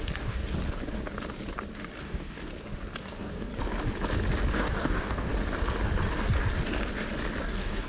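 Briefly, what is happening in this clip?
Mountain bike riding on a muddy dirt trail.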